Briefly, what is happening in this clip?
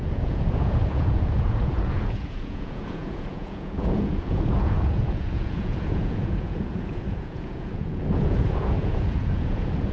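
Gusty wind buffeting the microphone.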